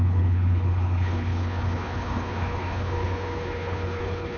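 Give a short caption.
Passenger coaches of a steam-hauled train rolling slowly past along a station platform: a steady low hum and rumble.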